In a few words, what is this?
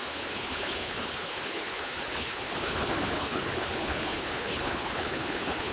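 rain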